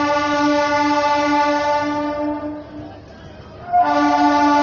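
Train horn sounding a long blast at one steady pitch that stops about three seconds in. About a second later a second blast begins. Heard from aboard the train.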